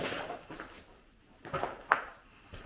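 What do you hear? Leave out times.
Footsteps crunching and scuffing over debris on a littered floor, with irregular knocks and clatters.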